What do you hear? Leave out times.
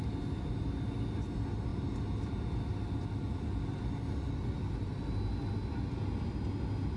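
Steady cabin noise inside a Boeing 737 MAX 8 airliner in flight: a low rumble of airflow and its CFM LEAP-1B turbofan engines, with a faint steady whine above it.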